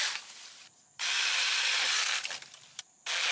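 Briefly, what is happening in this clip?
Alloyman 6-inch 20-volt cordless mini chainsaw cutting small honeysuckle branches.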